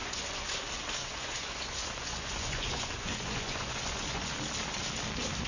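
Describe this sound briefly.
Steady rain falling on wet paving and potted plants: a dense, even hiss of drops.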